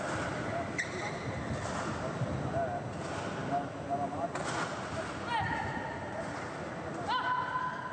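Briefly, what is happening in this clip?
Badminton hall during a break in play: indistinct voices, a few sharp racket hits and short shoe squeaks from matches on nearby courts.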